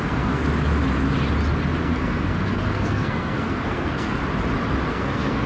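Outdoor city construction-site background noise: a steady low rumble of distant engines and traffic, swelling for a couple of seconds, over an even hiss.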